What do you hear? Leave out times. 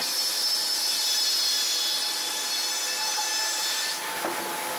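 Sawmill machinery running: a large circular head saw spinning with a steady whine while logs are fed through and sawn.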